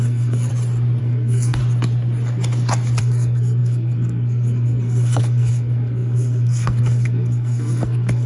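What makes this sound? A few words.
foil wrapper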